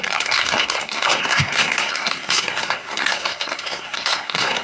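Thin plastic snack wrapper crinkling in irregular crackles as hands grip and pull at the top of the bag to open it.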